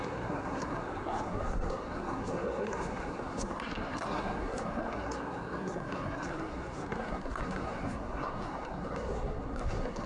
Plaça dels angels, MACBA
In front of the contemporary art museum, where skaters enjoy at all times of their own art.